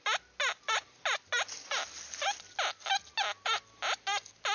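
Metal detector's target tone chirping over and over, about three short bending-pitch beeps a second, as the coil is swept back and forth over a buried target that the detectorist takes for a Scythian arrowhead.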